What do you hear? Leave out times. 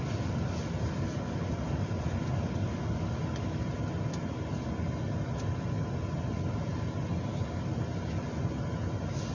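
A vehicle engine idling with a steady low rumble, heard from inside a pickup's cab.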